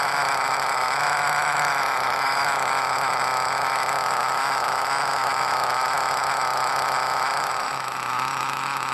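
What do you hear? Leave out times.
Hobao Mach two-stroke nitro engine idling steadily with the truggy on a stand, on its first break-in tank and set rich as the manual calls for.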